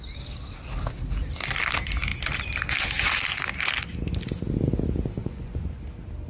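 Dense crackling and crinkling rustle, as of something being handled or crumpled close to the microphone, lasting about two seconds, then a softer, lower rustle.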